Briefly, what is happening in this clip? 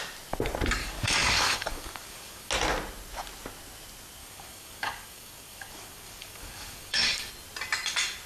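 Irregular knocks, clunks and rattles of a metal mobile-base bracket, its hardware and hand tools being handled against an OSB board, with no steady tool run.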